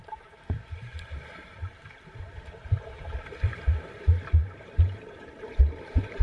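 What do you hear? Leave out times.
Underwater pool sound heard through a GoPro's waterproof housing: muffled water sloshing with frequent, irregular low thuds from swimmers' kicks and splashes, over a steady hum.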